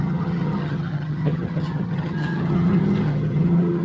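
A 72cc gasoline chainsaw's two-stroke engine running steadily at idle, getting louder about three seconds in.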